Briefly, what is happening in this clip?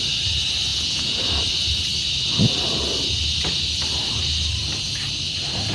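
A steady, high-pitched drone of insects, a chorus of cicadas or crickets, with no change in pitch or rhythm.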